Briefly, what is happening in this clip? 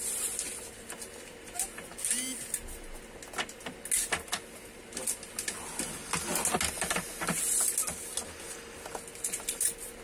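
Scattered light clicks and taps of white cardstock being positioned and scored on a paper trimmer's scoring rail.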